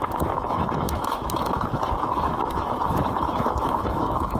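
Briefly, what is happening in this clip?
YT Capra mountain bike rolling fast down a loose gravel track: tyres crunching over stones.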